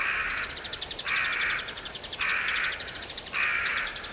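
A crow cawing four times, evenly spaced about a second apart, over a steady, fast, high-pitched chirring.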